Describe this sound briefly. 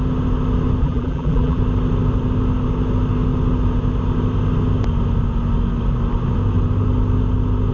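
Cessna 172's engine and propeller droning steadily in the cabin while on approach to land.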